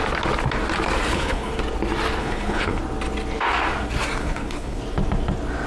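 Flour tipped from a measuring cup into a stainless steel mixing bowl: a brief soft rush about three and a half seconds in, among faint clicks and taps of the cup being handled.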